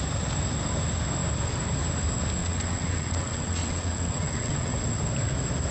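Steady outdoor background: a thin, unbroken high-pitched insect whine over a low rumble, with a few faint clicks.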